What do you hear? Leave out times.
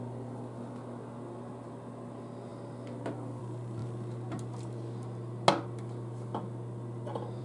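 Tank toilet flushing.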